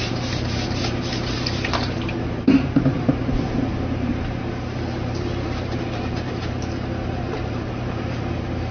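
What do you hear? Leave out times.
Shaving lather being worked up with a shaving brush and rubbed over a wet scalp.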